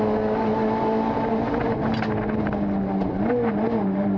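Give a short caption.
Rally car engine heard from inside the caged cabin, running hard at high revs.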